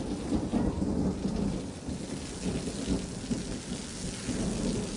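Heavy rain falling on a concrete rooftop terrace, with a stream of water from a roof pipe splashing onto the floor, under a continuous low rumble.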